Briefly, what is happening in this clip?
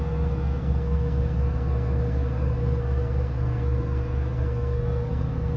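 Heavy equipment engine idling steadily: a constant low drone with a steady mid-pitched whine over it.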